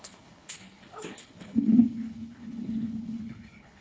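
Light knocks of a child's footsteps on a hollow stage platform, then a drawn-out low voice-like sound, loudest about two seconds in.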